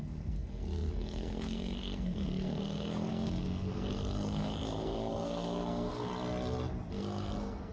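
Car engine running and revving, its pitch dipping and then rising, with the revs dropping off about six and a half seconds in.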